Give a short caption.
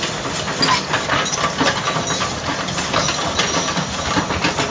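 Volvo crawler excavator's diesel engine running under load as its bucket shoves a large granite block, the stone scraping and grinding over rock and gravel with sharp knocks.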